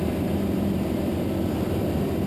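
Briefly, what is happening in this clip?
A ride-on laser screed's engine running steadily as the machine drags its screed head through wet concrete, a constant loud drone.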